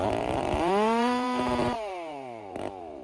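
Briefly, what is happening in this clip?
Holzfforma G366 two-stroke chainsaw, with a swapped carburetor and opened-up muffler, running and being revved.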